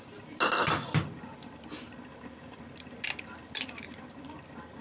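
A raw egg knocked against the rim of a bowl to crack it open: a quick cluster of sharp taps a little over half a second in, then two lighter clicks around three seconds in.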